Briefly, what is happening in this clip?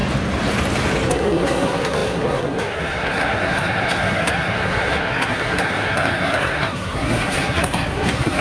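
Freight train cars rolling past.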